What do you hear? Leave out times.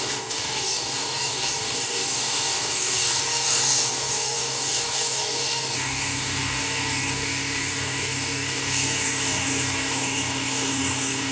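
Wood being cut or shaped, a steady hum under scraping noise.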